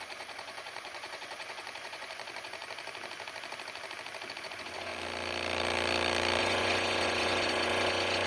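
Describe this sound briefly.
A small model Stirling hot air engine running on a gas flame, with a fast, even mechanical clatter.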